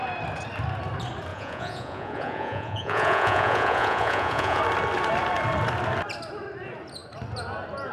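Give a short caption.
Basketball game sound in a gymnasium: a ball dribbled on the hardwood court, sneakers squeaking, and voices from players and spectators.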